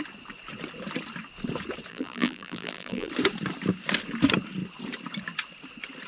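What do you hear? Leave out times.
Irregular clicks, knocks and rustling as a fishing rod and a tangled line are handled on a boat's deck.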